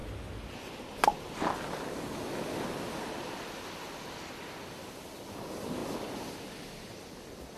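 Steady surf and beach ambience, a soft even wash. About a second in come two short, sharp sounds half a second apart, the first the louder.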